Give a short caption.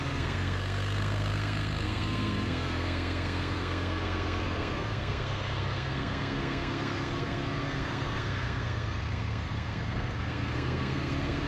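Quad bike (ATV) engine running steadily as the rider drives, its pitch rising and falling a few times with the throttle, over a constant noisy rush.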